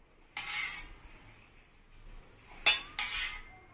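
Steel ladle scraping and clinking against a stainless steel kadai while scooping out leftover oil, with one sharp, ringing metal clink about two and a half seconds in, the loudest sound.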